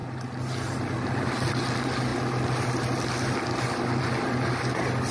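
Rice frying and sizzling in a nonstick wok as it is stirred and scraped with a slotted spoon, over a steady low hum. The spoon knocks once against the pan near the end.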